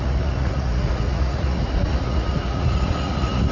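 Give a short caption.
Jet aircraft passing overhead.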